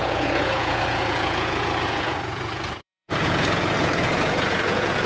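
Compact tractor's diesel engine idling steadily. The sound cuts out for a moment about two and a half seconds in, then comes back louder, with a fast knocking beat.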